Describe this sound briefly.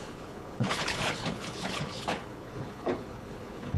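Household handling sounds: several short knocks and clatters of objects being moved or set down.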